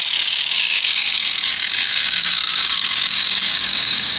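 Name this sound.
angle grinder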